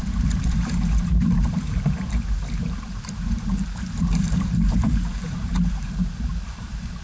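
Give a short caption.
Water sloshing against the hull of a Hobie sail kayak under way, mixed with wind buffeting the microphone as a fluctuating low rumble.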